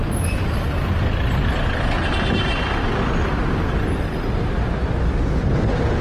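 Street traffic: a city bus's engine rumbling close by as it passes, with other cars moving through the junction, and a brief higher hiss about two and a half seconds in.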